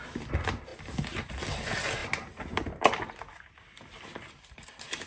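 Plastic sheet protectors and card-stock recipe cards rustling and crinkling as they are handled in a ring binder, with one sharp click about three seconds in.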